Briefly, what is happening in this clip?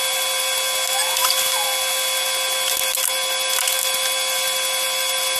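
Copic alcohol markers drawn across paper card in short scratchy strokes, colouring a bear's fur, in several quick bursts. Scattered sharp clicks come between the bursts, from the markers being uncapped, capped and set down.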